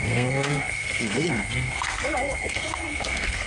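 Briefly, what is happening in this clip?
Frogs calling in a flooded rice paddy at night: a dense, steady chorus with a high continuous drone and quick repeated calls.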